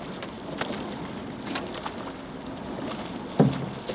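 Rowing eight moving on the water: water washing along the hull, with a few sharp knocks from the oars and boat. The loudest knock is a deeper thud about three and a half seconds in.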